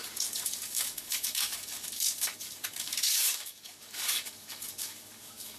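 Velcro hook-and-loop straps on a knee brace being peeled apart: several short rips, the longest and loudest just after three seconds in.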